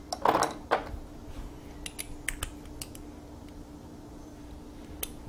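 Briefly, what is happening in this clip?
Scattered light clicks and metallic clinks of small bolts and parts being handled and fitted around a lawn tractor engine's carburetor.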